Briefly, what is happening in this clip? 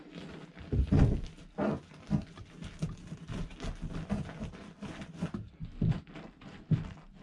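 Kraft-paper-backed fiberglass insulation crinkling and rustling as it is rolled up and stuffed through a hole in a ceiling, with scattered knocks and thumps, busiest in the first two-thirds.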